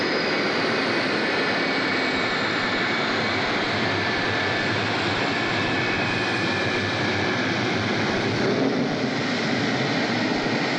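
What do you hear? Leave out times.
Twin General Electric J79 turbojets of an F-4G Phantom II running at taxi power as the jet rolls past: a steady high whine over a noisy rumble.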